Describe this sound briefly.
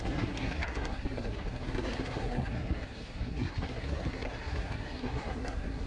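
Hardtail mountain bike ridden fast on a dry gravel-and-dirt trail: steady wind buffeting on the chest-mounted action camera's microphone, with tyre noise and scattered rattles and knocks from the bike.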